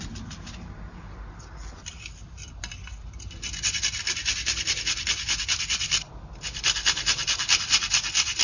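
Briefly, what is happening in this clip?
A garlic clove being grated on a small flat metal hand grater: quick, rhythmic rasping strokes.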